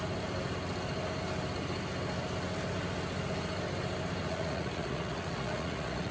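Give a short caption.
John Deere 5045E tractor's diesel engine running steadily, heard from the driver's seat while mowing with a John Deere MX8 rotary cutter.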